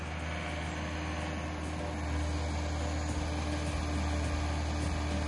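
John Deere 317 skid steer's diesel engine running steadily, getting a little louder about two seconds in.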